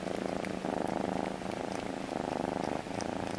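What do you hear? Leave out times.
F7 savannah kitten purring softly in a steady in-and-out rhythm while suckling on a person's skin.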